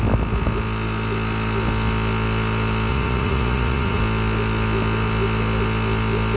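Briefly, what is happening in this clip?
Three-phase induction motor driven by a variable frequency drive, turning a small generator: a steady machine hum made of several constant tones.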